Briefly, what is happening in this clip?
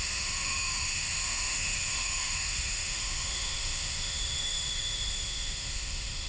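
Stock electric motor and rotor of an MJX F45 RC helicopter whining in flight.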